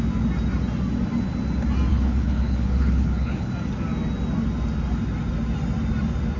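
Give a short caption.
Volare minibus driving.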